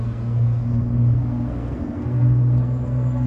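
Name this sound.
pickup truck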